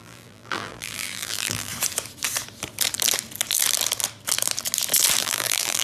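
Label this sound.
foil wrapper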